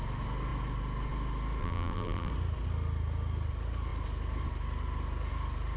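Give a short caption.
A vehicle engine running steadily with a deep, even drone, with scattered light rattling clicks over it.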